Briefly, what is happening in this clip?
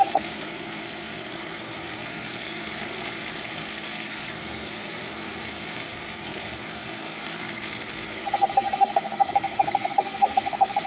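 Motorized Gilbert Erector DEW Line Radar model running steadily with a constant motor-and-gear hum.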